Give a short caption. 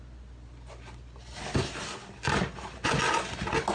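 Cardboard shipping box being handled, with grosgrain ribbon rustling and scraping as it is pulled through slits in the cardboard flaps.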